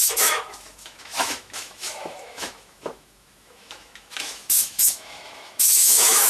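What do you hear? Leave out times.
Graco 495 ST Max II airless paint sprayer gun spraying paint in several short bursts.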